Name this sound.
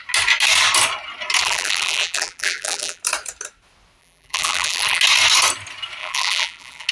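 marble run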